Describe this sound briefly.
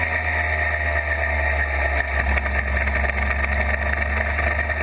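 Racing kart engine heard on board at racing speed, its pitch climbing on the straights and dropping as it slows into corners, over and over.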